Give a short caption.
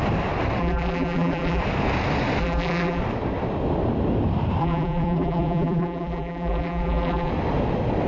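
Airflow of a paraglider in flight buffeting the camera microphone: a loud, rough wind rumble.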